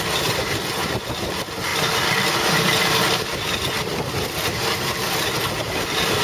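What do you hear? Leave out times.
Ochiai SR-X fertilizer spreader running: its engine and the rotating mechanism in the hopper that grinds manure into powder make a loud, steady mechanical noise.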